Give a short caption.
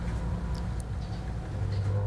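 Loud road traffic.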